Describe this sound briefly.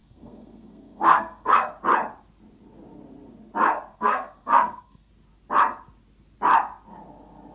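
Yorkshire Terrier barking in quick runs of two to four short barks, over and over: barking when hungry, begging its owner for food.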